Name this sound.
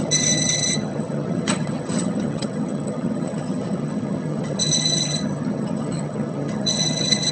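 laser marker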